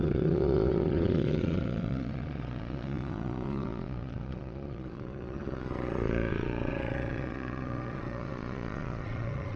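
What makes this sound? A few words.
motorcycle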